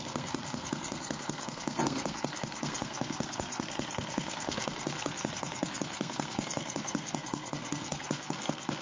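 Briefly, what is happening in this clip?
1cc sideshaft model engine running steadily.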